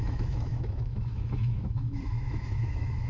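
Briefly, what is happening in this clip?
Mountain bike ridden along a dirt singletrack, heard from a camera on the bike or rider: a constant heavy low rumble of wind buffeting and trail vibration.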